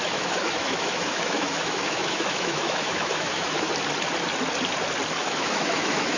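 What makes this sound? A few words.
waterfall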